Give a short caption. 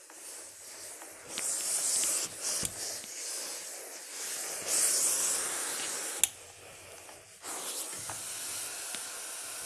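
Steam iron hissing as it presses a wool jacket, the steam coming in long spurts that stop and start several times.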